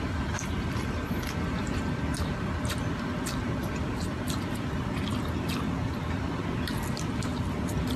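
Close-up eating sounds: wet chewing and squishing, with scattered small clicks and cracks as a cooked prawn's shell is pulled apart by hand, over a steady low hum.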